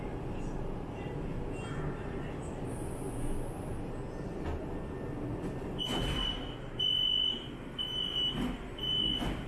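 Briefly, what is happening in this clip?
LRT car door-warning chime.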